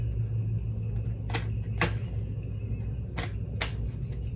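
Tarot cards being handled and laid on a tabletop: about five short, sharp card taps and clicks spread over four seconds.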